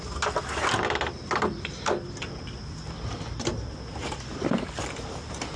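Step stool clanking as it is handled and set in place: a handful of sharp clicks and knocks, with a quick rattle of clicks about half a second in and a louder thump near four and a half seconds in.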